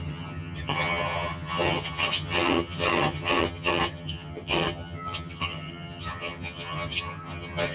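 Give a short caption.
Close-up eating of spicy noodles: short, repeated slurps and chewing, coming in irregular clusters with quieter stretches between.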